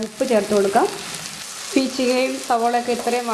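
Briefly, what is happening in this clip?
Ridge gourd pieces sizzling in hot oil in a frying pan, stirred and scraped with a spatula.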